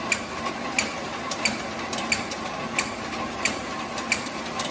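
Automatic V-bottom kraft paper bag making machine running, with a sharp click about every two-thirds of a second over a steady mechanical running noise.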